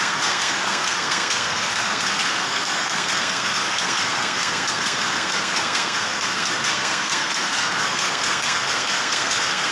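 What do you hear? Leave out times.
Power looms running in a weaving shed: a dense, steady clatter of many rapid mechanical ticks that blurs into one continuous noise.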